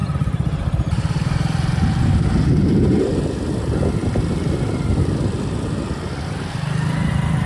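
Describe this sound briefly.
Small two-wheeler engine running steadily while being ridden, heard from on board, with a fast low throb and road and wind noise.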